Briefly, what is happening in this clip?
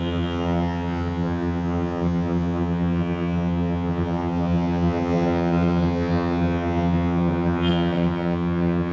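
Fairly heavy city street traffic: a steady rumble of passing car engines and tyres, with a few brief high-pitched toots.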